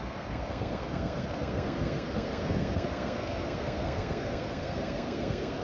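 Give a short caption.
Ocean surf breaking and washing onto a shallow sandy beach, a steady rushing noise, with wind buffeting the microphone as a low rumble.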